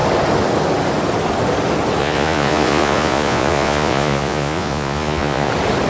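Ocean surf washing steadily onto a shore, swelling a little about halfway through.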